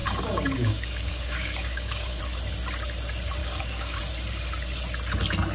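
Kitchen tap running steadily into the sink, the stream splashing over a hand being rinsed and then into a bowl.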